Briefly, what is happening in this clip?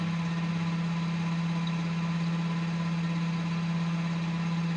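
Front-loading washing machine running with a steady low hum and a faint higher whine, unchanging throughout.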